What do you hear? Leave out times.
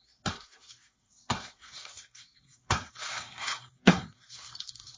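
Dry coconut husk being pried and torn away from a sprouted coconut with a machete blade and by hand: irregular sharp cracks and knocks, with rough tearing of coir fibre between them.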